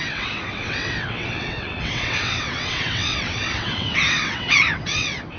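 Gulls calling over and over: a string of short, harsh, arching cries, often overlapping, loudest a little after four and a half seconds in and cutting off just before the end.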